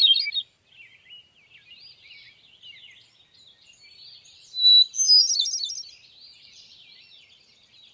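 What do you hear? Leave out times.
Hermit thrush singing.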